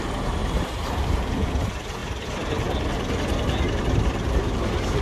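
Leyland Panther bus's diesel engine running as the bus moves off at low speed across the yard, a steady low rumble that grows slightly louder about halfway through.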